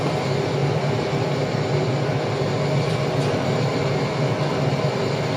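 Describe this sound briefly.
Mill City Roasters 1 kg drum coffee roaster running: a steady hum and rush of its motor and fan, with no change.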